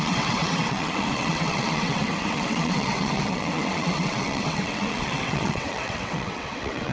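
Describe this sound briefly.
A train passing along the track beside the platform.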